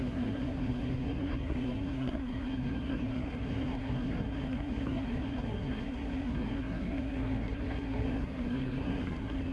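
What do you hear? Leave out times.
Inside the cockpit of a RotorWay kit helicopter in flight: the engine and rotors make a steady drone with one strong humming tone over a low rumble, picked up through a camera housing that kept the mic from seating.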